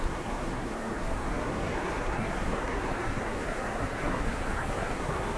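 Wind rumbling on the microphone over the steady wash of small waves breaking on a sandy beach.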